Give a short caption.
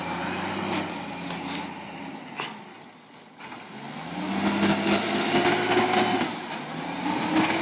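Pettibone Cary-Lift rough-terrain forklift's engine running hard under load.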